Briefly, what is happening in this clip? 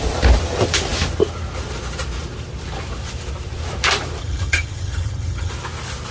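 Plastic bubble wrap crinkling and rustling in short bursts as it is handled around a guitar.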